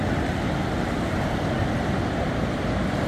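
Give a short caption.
Steady rushing of the Neckar river in flood, fast high water running past the bank.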